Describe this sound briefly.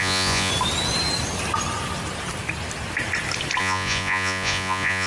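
Steady rain with birds singing and calling over it.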